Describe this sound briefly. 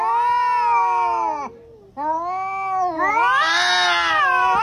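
Domestic cats yowling at each other in a hostile standoff: a long series of drawn-out, wavering calls, each rising and falling in pitch.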